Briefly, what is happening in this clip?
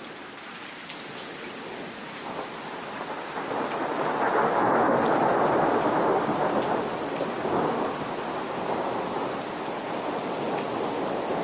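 Steady rain with rolling thunder.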